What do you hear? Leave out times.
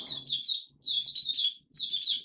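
Caged white-eye (puteh) singing.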